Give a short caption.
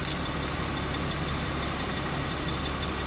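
Steady low drone of a large vehicle engine running close by, under the sound of cars passing slowly.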